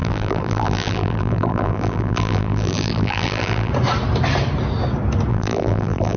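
Plastic push-in retainer clips pressed by hand into a car's plastic radiator support cover: scattered clicks and snaps, the sharpest about two and a half seconds in and another near the end, with hands rubbing over the plastic between them. A steady low hum runs underneath.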